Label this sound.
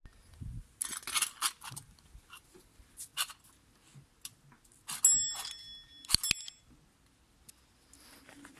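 service bell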